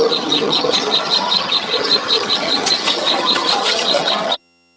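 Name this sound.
chirping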